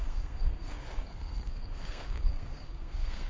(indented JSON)
{
  "title": "path of seasons, meadow, piramida - april winds, crickets, train, drony",
  "date": "2014-04-14 15:18:00",
  "latitude": "46.57",
  "longitude": "15.65",
  "altitude": "363",
  "timezone": "Europe/Ljubljana"
}